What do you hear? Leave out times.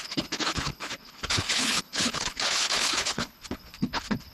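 Expanded polystyrene insulation boards being handled and pulled from a stack: foam scraping and rubbing.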